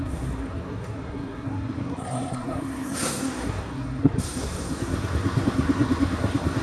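City route bus idling at the stop, a steady low engine hum. About three seconds in, a hiss of air lasts about a second and ends with a sharp click. After that a rapid, even pulsing of about five or six beats a second sets in.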